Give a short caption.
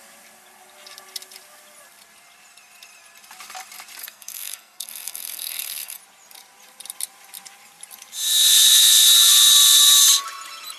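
Light clicks and taps of a hex key and step clamps as a workpiece is clamped on a milling table.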